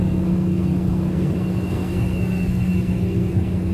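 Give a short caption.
Ship's engine droning steadily.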